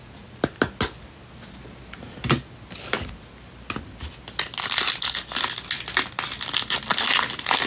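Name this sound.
card pack wrapper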